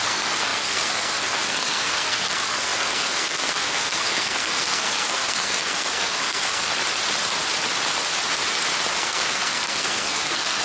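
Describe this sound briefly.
Steady rain falling on leaves: an even hiss with scattered ticks of single drops.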